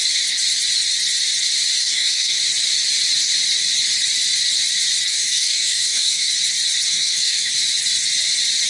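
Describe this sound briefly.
A steady insect chorus: one continuous high buzz that holds without a break.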